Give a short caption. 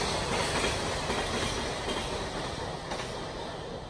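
Container freight train passing at speed, its wheels clattering over the rail joints in a steady rhythm.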